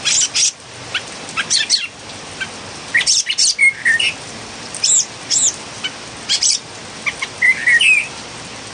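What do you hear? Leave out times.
A Philippine bulbul calling over and over, really noisy.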